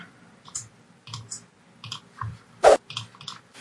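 Scattered faint clicks of a computer mouse, with one sharper, louder click about three seconds in.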